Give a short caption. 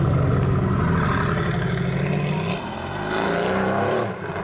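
High-performance car engine accelerating hard, its note rising.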